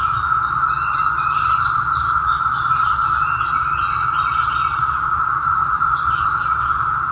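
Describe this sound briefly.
Chorus of Brood X periodical cicadas (Magicicada), the males' mating call, holding one steady drone. Birds chirp over it on and off throughout.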